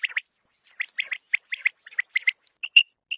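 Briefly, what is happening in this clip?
Common quail calling.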